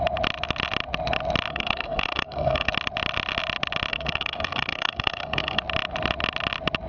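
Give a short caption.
Bicycle riding over a rough grassy trail, heard through the bike-mounted camera: a steady rolling rumble and hum with frequent irregular knocks and rattles as the bike and camera jolt over bumps.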